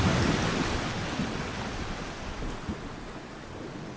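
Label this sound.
water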